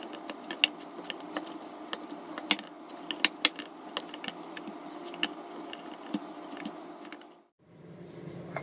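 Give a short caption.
Hands kneading dough in a ceramic bowl.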